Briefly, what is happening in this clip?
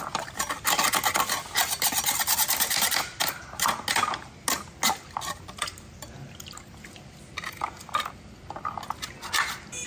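Metal putty knife scraping grime and rust off metal binocular parts in soapy water, in quick irregular strokes, alternating with scrubbing by a scouring pad.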